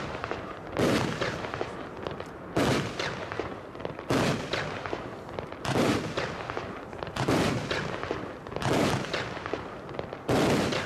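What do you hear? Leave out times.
Consumer firework battery (Weco Heavy Metal Reloaded, 30 mm calibre) firing shot after shot.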